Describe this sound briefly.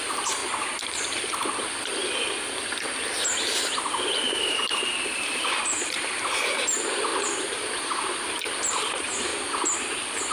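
Close-up eating sounds of a person eating rice and eel curry by hand: sharp mouth clicks and smacks while chewing. Behind them runs a steady background of high chirping.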